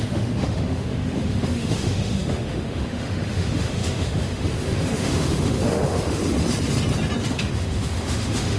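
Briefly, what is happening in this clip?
Freight train cars of a CN train rolling steadily past, a continuous loud rumble of steel wheels on rail with repeated knocks.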